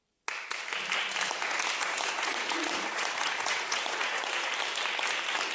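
Audience applauding, starting suddenly about half a second in after a short silence, with many sharp individual claps.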